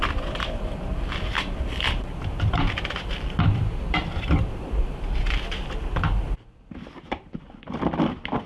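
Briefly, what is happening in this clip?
Knife cutting a red onion, with crisp crunches and sharp taps as pieces drop into a plastic bowl.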